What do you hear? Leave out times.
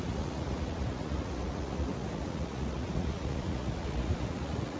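Ocean surf washing onto the beach, mixed with wind rumbling on the microphone.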